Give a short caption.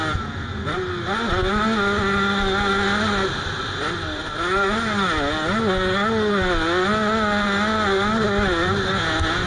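KTM 85 SX two-stroke single-cylinder engine at full race pace, its pitch climbing and dropping over and over as the throttle is worked and gears are changed. Low thuds are heard now and then.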